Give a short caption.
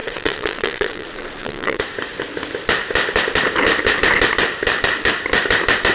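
Paintball markers firing in rapid strings of sharp pops.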